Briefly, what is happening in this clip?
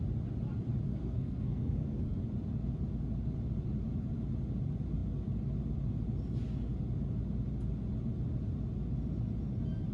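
Interior of a Breda 2000-series Metrorail car pulling out of an underground station and running into the tunnel: a steady low rumble.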